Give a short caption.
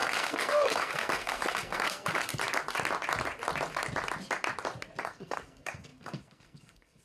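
Audience applauding and cheering.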